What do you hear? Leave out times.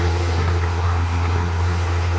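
Heavy diesel engine of earthmoving machinery running steadily, its pitch shifting slightly a few times as the load changes.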